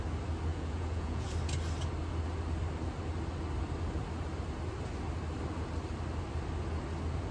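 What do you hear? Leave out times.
Steady flight-deck noise of a Boeing 737-800 in flight: an even rushing of airflow and air conditioning over a low hum.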